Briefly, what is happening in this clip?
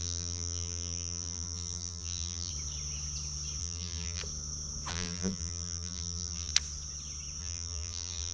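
Insects calling in a steady high-pitched chorus over a steady low hum, with a handful of short knocks scattered through.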